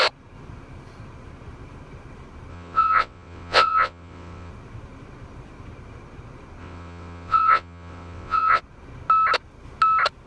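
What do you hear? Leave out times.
Unidentified data bursts received on a 2 m FM radio at 146.000 MHz.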